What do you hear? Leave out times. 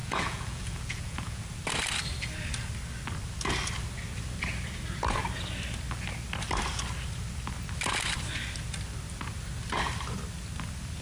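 Tennis ball struck back and forth by rackets in a baseline rally.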